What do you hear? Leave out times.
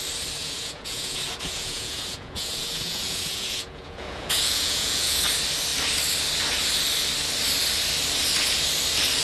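Aerosol spray adhesive hissing from a can as it coats the back of a tufted rug, ready for the backing cloth to be laid on. It comes first in short bursts.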